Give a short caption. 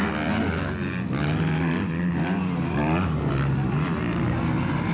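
Dirt bike engines revving on a motocross track, the pitch rising and falling over and over as the riders accelerate, shift and back off through the jumps.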